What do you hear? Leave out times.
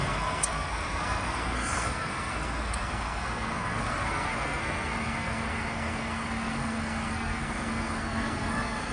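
A column of large farm tractors driving past one after another, their diesel engines running steadily with a low rumble.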